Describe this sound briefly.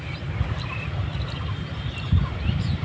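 Small birds chirping and twittering in short calls, over a steady low rumble.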